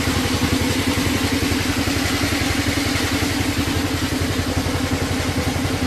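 An engine idling steadily with a fast, even beat.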